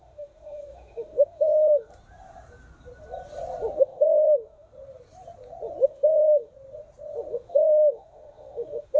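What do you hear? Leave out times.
Spotted dove (cu gáy) cooing powerfully, phrase after phrase of low, rolling coo notes with short pauses between them.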